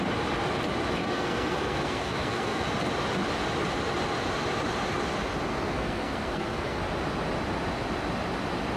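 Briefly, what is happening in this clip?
JR West 227 series electric train pulling into the platform, its wheels clacking irregularly over rail joints and points as the cars pass, over steady running noise with a thin high tone.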